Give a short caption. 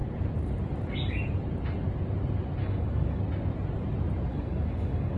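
Steady low rumble of city traffic.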